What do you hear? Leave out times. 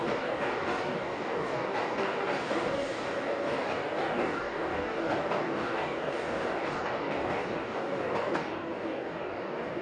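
R62 subway train leaving a station.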